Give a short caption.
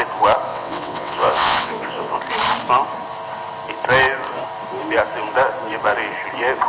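Speech: a voice reading aloud in French, over a steady hum and hiss.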